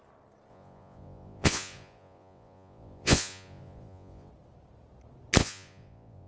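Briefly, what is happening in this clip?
Gamo Swarm Magnum Pro Gen3i .22 break-barrel air rifle, fitted with a sound dampener, firing four shots. Each is a sharp crack with a short decay.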